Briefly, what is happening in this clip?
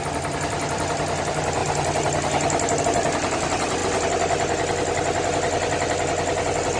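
10 hp belt-driven two-cylinder air compressor and its electric motor running steadily with a fast, even pulsing from the pump.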